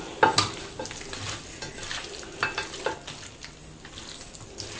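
A hand squishing and turning raw chicken pieces in a wet chilli-powder and ginger-garlic marinade in a stainless steel bowl: soft, irregular squelches and clicks. A few louder ones come in the first second and about three seconds in, and they grow fainter toward the end.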